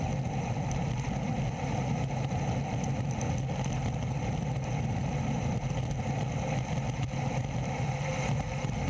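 Steady running noise of a two-wheeled vehicle ridden along a road: a constant low hum under an even rush of road and wind noise.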